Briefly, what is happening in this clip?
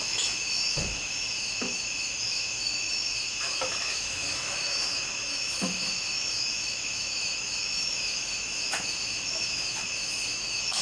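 Steady high-pitched chirring of insects, with scattered light clicks and taps as small metal votive cups are handled and set on a wooden board.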